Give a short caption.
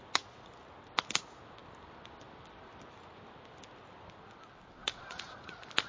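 Firewood burning in a stainless-steel fire pit, crackling with sharp, irregular pops throughout.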